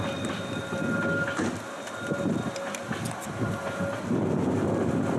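Distant metre-gauge Mallet steam tank locomotive (0-6-6-0) working along the valley, its exhaust beats coming and going as low thuds that grow stronger in the last second or two.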